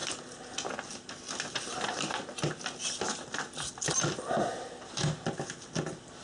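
Kitchen knife filleting a pike on newspaper: irregular short scrapes and clicks as the blade works along the fish's backbone.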